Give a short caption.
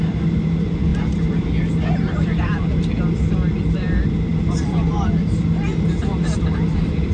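Cabin noise of a Boeing 737 airliner taxiing: a steady low rumble and engine hum.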